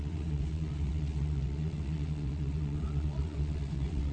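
Steady low engine drone with an even hum that holds at one level.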